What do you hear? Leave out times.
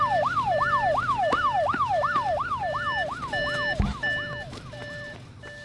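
Police siren on a fast up-and-down yelp.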